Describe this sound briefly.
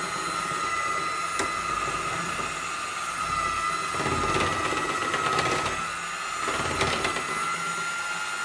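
Electric hand mixer running steadily with a constant whine while beating wet batter.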